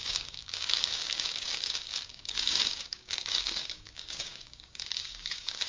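Plastic crinkling in irregular surges as a clear wrapper is pulled off a bundle of small plastic bags of diamond painting drills and the bagged drills are handled.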